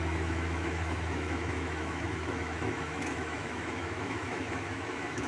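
A pot of soup boiling hard on the stove: a steady bubbling hiss with no clear rhythm. A low hum fades out in the first second or so.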